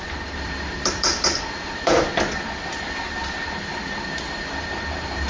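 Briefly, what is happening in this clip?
Kitchenware being handled on a counter: a few light clicks and clinks.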